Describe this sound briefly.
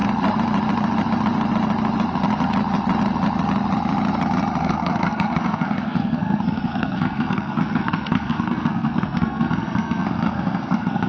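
Robart R780 seven-cylinder radial model aircraft engine idling steadily on a large RC scale airplane.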